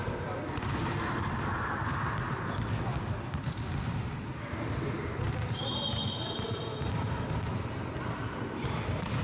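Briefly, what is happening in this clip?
Indoor volleyball game in an echoing hall: players' voices talking and calling.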